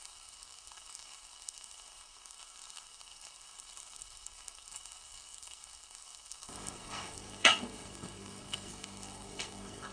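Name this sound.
frying food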